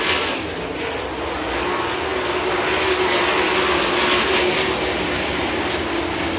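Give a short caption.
A pack of winged sprint cars racing on a dirt oval, their V8 engines at full throttle in a continuous loud drone.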